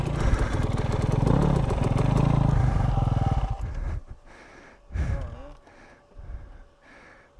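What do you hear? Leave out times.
KTM enduro dirt bike engine revving as it climbs a rocky trail, its pitch rising and falling with the throttle.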